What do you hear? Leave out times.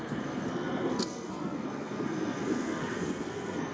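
Metro train pulling into an underground station: a loud, steady rumble of wheels on rail, with faint whining tones that slowly fall in pitch as it slows.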